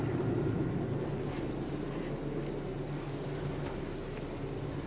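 Twin diesel engines of a 1999 Carver 504 motor yacht running steadily under way, a low drone with a steady hiss over it.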